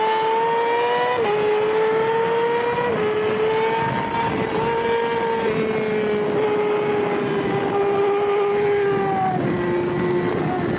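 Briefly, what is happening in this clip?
Yamaha R6 600cc inline-four race bike engine running hard at high revs.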